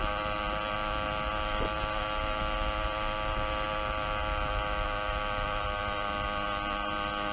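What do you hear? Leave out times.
A YD100 motorized-bicycle engine running under way at a steady cruise, a constant, evenly pitched drone.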